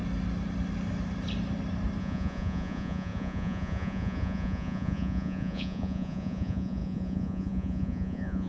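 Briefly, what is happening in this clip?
Outdoor ambience: a steady low hum with scattered short bird chirps and calls.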